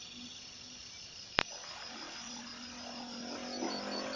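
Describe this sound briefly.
Night-time ambience of insects chirping in a steady pulsing trill and frogs croaking.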